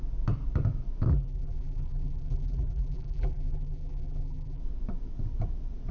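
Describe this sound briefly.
Seal-carving knife cutting into a small stone seal held in a carving vise.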